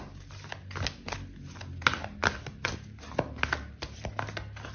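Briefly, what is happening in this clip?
A deck of oracle cards being shuffled by hand.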